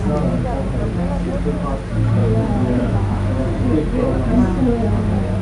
Ribniška ulica, Maribor, Slovenia - corners for one minute
one minute for this corner: Ribniška ulica 9
24 August 2012, 20:53